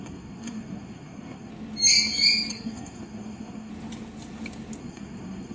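Baby white-bellied caique giving a short, high-pitched two-note squeak about two seconds in, over a faint steady low hum.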